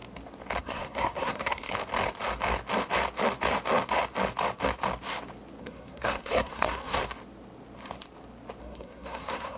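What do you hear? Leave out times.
A knife sawing back and forth through the crisp crust and crumb of a home-baked no-knead loaf on a wooden cutting board. The quick strokes come in several bouts with short pauses between them.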